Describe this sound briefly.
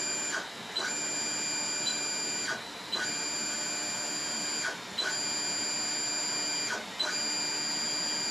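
Anycubic Mega-S's Z-axis stepper motors whining steadily as the gantry is raised at fast speed.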